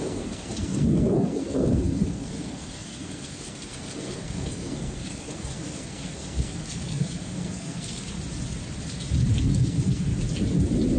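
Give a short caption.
Thunderstorm: steady rain falling.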